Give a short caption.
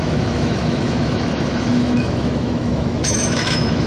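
Hypro vertical boring and turning mill with its large worktable turning: a steady mechanical rumble and hum. Brief metallic squeals and clinks come a few times.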